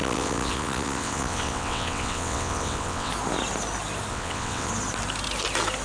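Insects chirping in short, rapidly pulsed high trills that repeat every second or so, over a steady low rumble. A couple of sharp clicks come about five seconds in.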